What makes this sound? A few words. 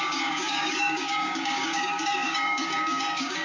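cowbells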